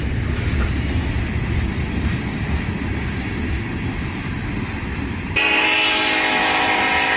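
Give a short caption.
Freight cars rolling past with a steady low rumble.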